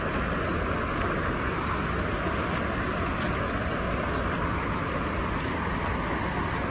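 Steady outdoor ambience beside a rice paddy: an even hiss with a constant thin high tone, typical of an insect chorus, and a few short high chirps scattered through it.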